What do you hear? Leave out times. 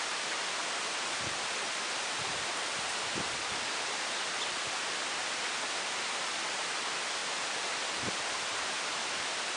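Steady hiss throughout.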